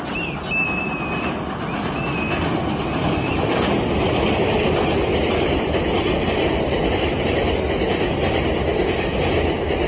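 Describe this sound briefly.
Meitetsu 2200-series electric train crossing a steel truss bridge.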